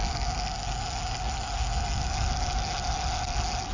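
A steady whine lasting nearly four seconds, starting and stopping abruptly, over the low rumble of the fishing boat's engine and wind and water noise.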